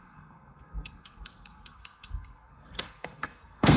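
Quick, sharp plastic clicks and taps as a plastic sand mold and a small knife are handled over a plastic tray of kinetic sand, with one loud knock near the end.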